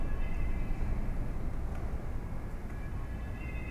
Sagres, Fortalesa
inside Fortalesas church-out strong wind